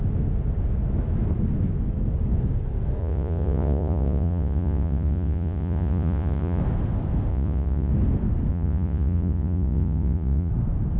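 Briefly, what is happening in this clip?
A car driving along a road: steady low rumble of road and wind noise.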